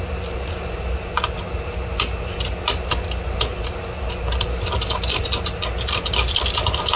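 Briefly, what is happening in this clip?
Scattered light clicks and ticks of a pentalobe P2 precision screwdriver working the tiny antenna-cable screws out of a 2019 16-inch MacBook Pro, with a couple of brief runs of quicker ticking, over a low steady hum.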